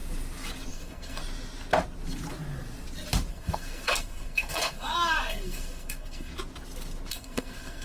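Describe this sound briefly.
Plastic card holders and trading cards being handled, with a few sharp clicks and taps.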